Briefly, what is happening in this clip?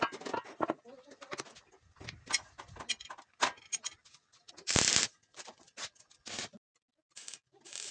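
Steel parts being handled and knocked together on a workbench, with a few short bursts of arc welding as the pieces are tack-welded. Irregular clicks and knocks.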